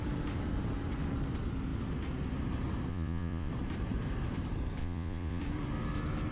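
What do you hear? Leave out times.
KTM RC 390's single-cylinder engine running at a steady cruise, under heavy wind rush on the microphone.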